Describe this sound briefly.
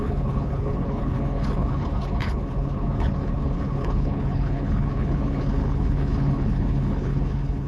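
Farm tractor engine running at a steady speed.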